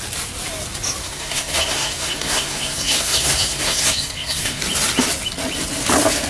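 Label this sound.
rustling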